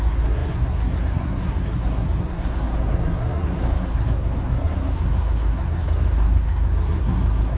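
Road traffic: a steady low rumble of passing motor vehicles.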